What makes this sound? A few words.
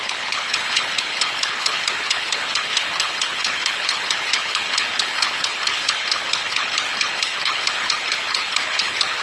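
kitchen timer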